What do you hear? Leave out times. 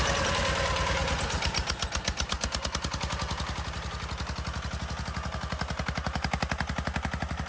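Single-cylinder diesel engine of a sand-laden công nông three-wheeled farm truck running with rapid, even exhaust beats.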